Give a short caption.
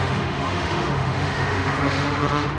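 Stock car engines running in the pits: a steady low idle under one or more engines revving.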